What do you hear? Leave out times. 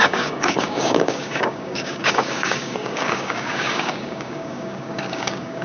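Pages of a hardcover picture book being handled and turned.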